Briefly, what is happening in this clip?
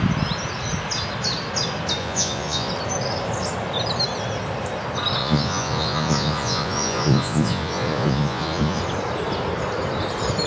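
Small songbirds chirping and singing, many short calls and trills, over steady outdoor background noise.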